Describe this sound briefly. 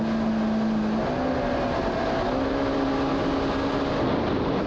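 Yamaha GP1800R SVHO jet ski's supercharged four-cylinder engine running under way, with water rushing and spraying around the hull.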